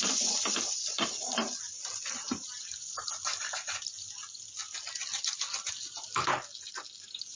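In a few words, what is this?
frying pan sizzle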